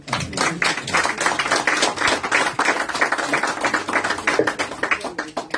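Small audience and panel applauding with many hands clapping. It starts about a third of half a second in and thins out near the end.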